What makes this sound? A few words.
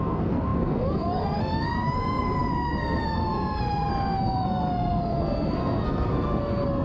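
siren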